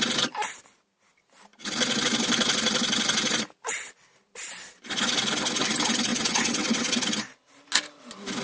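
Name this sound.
metal file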